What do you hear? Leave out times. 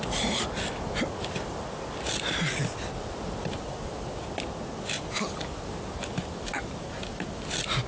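A sheep's hooves clicking and scraping on rock in a scatter of small, sharp sounds, with a few short breathy sniffs.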